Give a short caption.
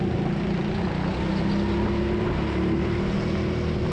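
Go-kart's small single-cylinder petrol engine running hard, heard from on board.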